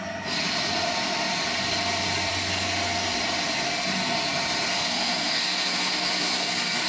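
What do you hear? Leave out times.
Westfalia high shear inline mixer running on test, its electric motor giving a steady mechanical hum with fixed tones.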